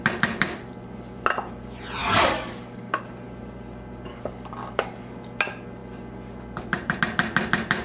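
A metal wire whisk and a wooden spoon clinking and scraping against each other and an enameled cast-iron pot as roux is stirred into thick soup. A brief swelling swish comes about two seconds in, and a quick run of light taps, about eight a second, near the end.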